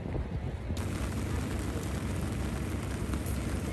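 Rain on a wet city street, heard as a steady hiss over a deep, continuous rumble. The hiss turns brighter and fuller about a second in.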